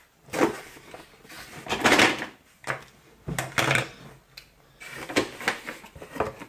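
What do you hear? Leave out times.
Hard plastic toy pieces and their packaging being handled, clattering and knocking against each other in irregular bursts.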